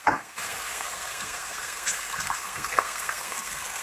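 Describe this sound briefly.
Chicken liver sizzling in oil in a frying pan over low heat.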